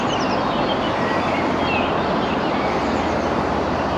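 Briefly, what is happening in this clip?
Outdoor ambience.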